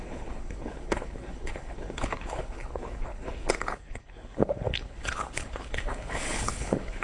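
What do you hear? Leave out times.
Close-up biting and chewing of cream puffs with a crunchy crumb topping: repeated crackling crunches of the crisp shell between softer chewing sounds.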